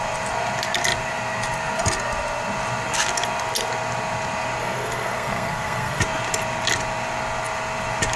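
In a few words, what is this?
metal parts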